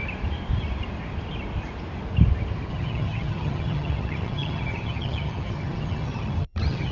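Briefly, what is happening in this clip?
Many small birds chirping at dawn, short calls overlapping throughout over a steady low background rumble.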